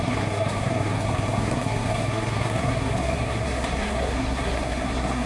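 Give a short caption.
Yamaha MT-07's parallel-twin engine running at low road speed, its note changing several times as the revs drop and pick up again.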